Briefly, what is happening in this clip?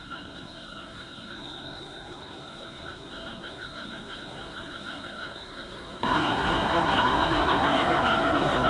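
Summer field ambience: a chorus of frogs and insects, with a steady high-pitched trill and rhythmic pulsed calls.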